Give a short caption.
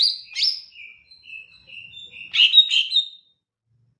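Caged male green leafbird (cucak ijo mini) singing. Sharp, high chirps come repeatedly, often in quick pairs or threes. Between them are runs of softer, lower warbling twitter, with short pauses.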